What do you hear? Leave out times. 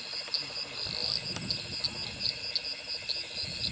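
Crickets chirping steadily in a night chorus.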